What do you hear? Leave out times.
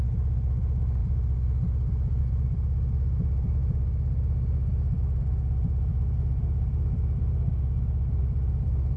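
Harley-Davidson Road Glide's V-twin engine running steadily under way with a low rumble.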